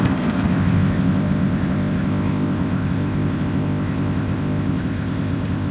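Steady low hum of a diode laser hair removal machine's cooling unit running, with several fixed low tones that do not change.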